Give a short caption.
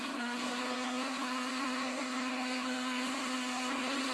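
Chevrolet Silverado diesel pickup doing a burnout, rear tyres spinning.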